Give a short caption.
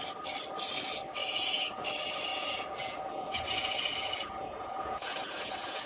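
Wood lathe spinning a wooden blank while a hand-held turning tool cuts it: a steady scraping hiss of the cut over the lathe motor's even hum.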